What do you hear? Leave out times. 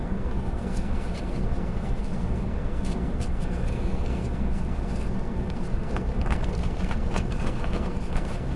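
Reformed gym chalk discs crushed and squeezed by hand: continuous powdery crunching and crumbling, dense with small crackles. A steady low hum runs underneath.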